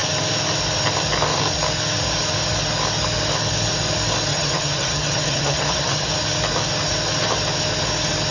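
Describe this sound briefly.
Electric hand mixer running at high speed, its beaters whipping chilled heavy cream in a bowl.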